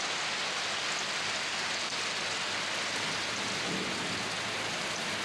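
Steady rain falling: an even hiss with the odd single drop standing out.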